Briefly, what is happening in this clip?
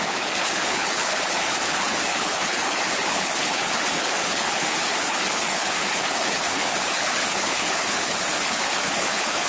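Shallow rocky creek running fast over stones and small ledges: a steady rushing, splashing sound.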